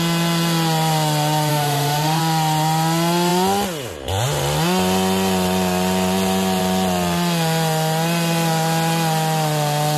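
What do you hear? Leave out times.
Stihl two-stroke chainsaw with a 25-inch bar.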